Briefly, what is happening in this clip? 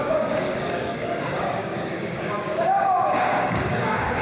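Indistinct voices echoing in a gymnasium during a wrestling bout.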